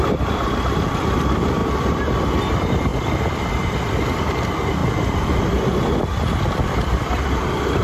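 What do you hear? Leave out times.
Motorbike running along a road at a steady speed, its engine and the wind on the microphone making a steady rumble.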